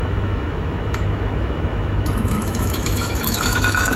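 Hot water poured from a kettle through a funnel into a glass bottle: a faint trickle and splash that starts about halfway in and grows toward the end.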